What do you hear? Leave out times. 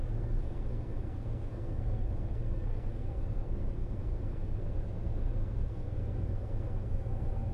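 Scania R410 truck's diesel engine running steadily at cruise with road rumble.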